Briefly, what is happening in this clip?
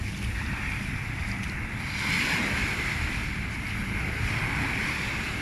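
Small waves washing up a sandy beach.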